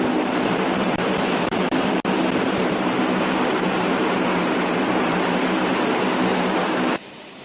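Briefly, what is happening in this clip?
Aircraft engines running steadily and loudly.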